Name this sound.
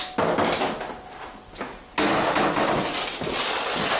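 doorbell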